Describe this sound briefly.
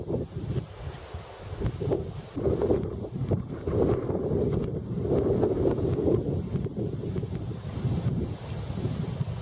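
Wind buffeting the microphone outdoors.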